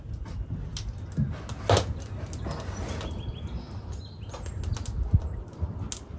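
Wood fire crackling in a wood stove: scattered small crackles and one sharp, loud pop about two seconds in, over a low steady rumble.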